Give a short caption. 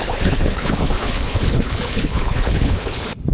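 Seawater surging and sloshing through a narrow rock channel as a noisy steady wash.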